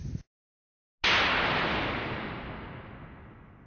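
A short dead silence, then about a second in a sudden loud crash-like hit that dies away slowly over the next few seconds.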